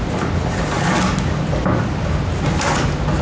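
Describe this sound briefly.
Willow rods scraping and clicking against each other as they are woven by hand around the upright rods of a nest.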